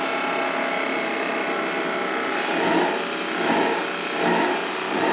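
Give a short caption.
Model live-steam launch plant running: a steady rushing hiss from the gas burner and steam.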